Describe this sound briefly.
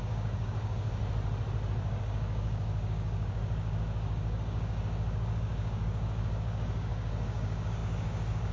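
Single-engine light aircraft's propeller engine droning steadily, heard in the cockpit on approach to land.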